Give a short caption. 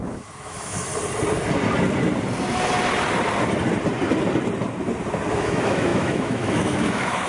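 Irish Rail ICR (Class 22000) diesel multiple-unit railcars passing at close range at low speed. Steel wheels rumble and click on the rail.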